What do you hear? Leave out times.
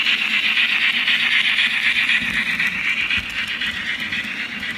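H0 scale model train hauling brown wooden-bodied passenger coaches, running past on the track.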